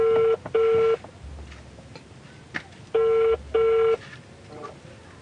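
Telephone ringback tone heard over a phone's speaker: two double rings, each a pair of short steady beeps, about three seconds apart. It is the sign of an outgoing call ringing at the other end and not yet answered.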